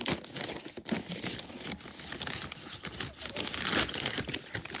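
Paper gift wrapping being torn and crumpled as a box is unwrapped: a run of irregular rustles and rips, with louder tears about four seconds in and again near the end.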